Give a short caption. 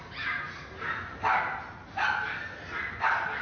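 Small puppies yapping.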